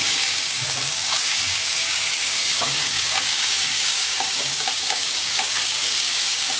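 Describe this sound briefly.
Rui fish steaks sizzling as they fry in hot mustard oil in a nonstick pan, with a few light spatula scrapes as the pieces are turned.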